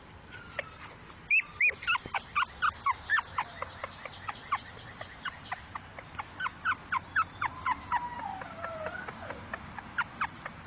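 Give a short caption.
Puppies squeaking.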